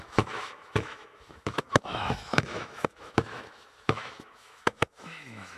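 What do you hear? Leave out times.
Basketballs bouncing on a concrete floor and banging off the backboard and rim: many sharp, irregular thuds, each echoing in a large metal-walled barn.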